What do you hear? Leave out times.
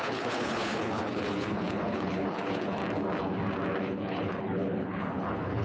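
Military jet aircraft engine noise as display jets pass overhead.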